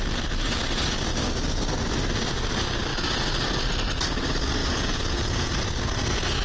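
Steady, loud rumble of ship engines, with a rushing noise over it that does not change.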